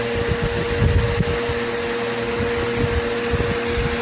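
Steady background hum with a single held tone. A few soft low knocks from handling come about half a second in.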